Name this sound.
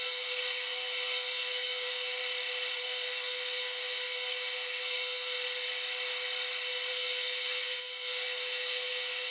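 metal lathe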